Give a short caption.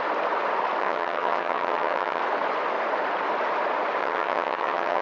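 Stream cascading in white water over boulders: a steady, unbroken rushing and splashing.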